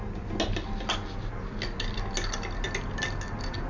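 A metal spoon stirring an iced drink in a glass tumbler, clinking irregularly against the glass and the ice cubes.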